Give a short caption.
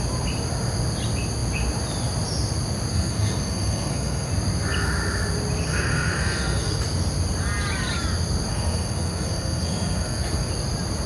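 Steady insect drone in several high tones over a low background rumble, with harsh, cawing bird calls coming in short pairs a few times.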